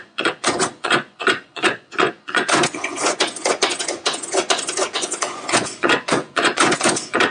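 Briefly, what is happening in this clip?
HP 7475A pen plotter drawing its built-in demonstration plot: a fast, uneven run of mechanical clicks with a motor buzz under them as the pen carriage and paper drive make short strokes.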